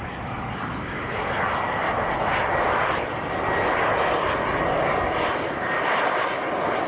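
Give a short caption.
Bombardier Global business jet's twin rear-mounted turbofans on final approach, passing low.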